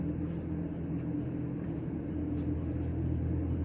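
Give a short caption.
Crickets chirping in repeated short trains over a steady low hum.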